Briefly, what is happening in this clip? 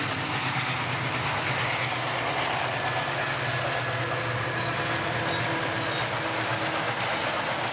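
Alco-built diesel locomotives working under power as they approach, their engines' low drone growing steadily louder.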